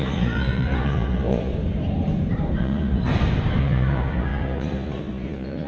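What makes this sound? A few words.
badminton racket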